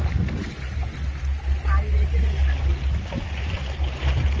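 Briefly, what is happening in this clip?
Wind buffeting the microphone, a low uneven rumble that runs on throughout, with the sea washing against the rocks in the background.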